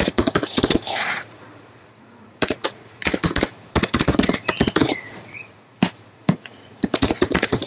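Typing on a computer keyboard: quick runs of keystrokes broken by short pauses, the longest of about a second roughly one and a half seconds in.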